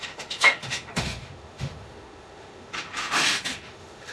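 Black steel slotted-angle shelving unit being handled during assembly: a quick run of sharp metal clicks and knocks, a single knock a moment later, then a longer scraping rattle about three seconds in.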